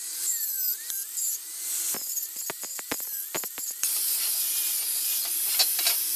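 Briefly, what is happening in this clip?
Angle grinder with a flap disc grinding the edge of a steel plate, loud and steady with its whine wavering as the load changes.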